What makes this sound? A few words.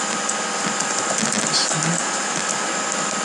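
computer keyboard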